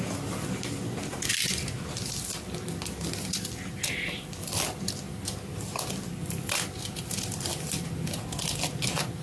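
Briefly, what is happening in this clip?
Utility knife slicing and scraping through the plastic wrap and tape of a parcel box, with plastic crinkling. Scattered short scrapes and clicks.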